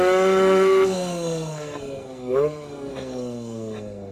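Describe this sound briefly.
Two-stroke Yamaha RX-series motorcycle engines running and revving as the bikes pull away.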